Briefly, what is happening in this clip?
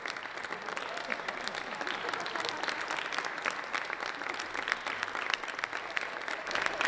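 Theatre audience applauding a curtain call.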